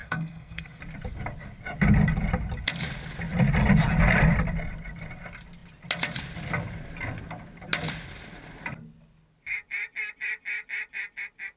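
Ducks quacking over rough outdoor noise, broken by three sharp cracks. Then a descending run of about a dozen mallard-hen quacks, slowing and fading.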